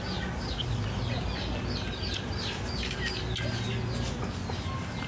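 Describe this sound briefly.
Small birds chirping.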